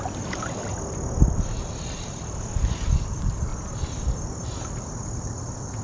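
Insects chirping steadily over a constant hiss, with a few dull low thumps between about one and a half and four and a half seconds in.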